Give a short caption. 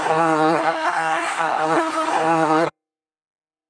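A fly buzzing steadily, its pitch wavering up and down as it flies about.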